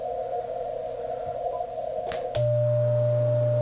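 Icom IC-7300 in CW mode: receiver hiss through its narrow filter, then two clicks about two and a half seconds in as it switches to transmit. A steady CW sidetone beep and a low hum follow while the radio sends a carrier for the SWR reading.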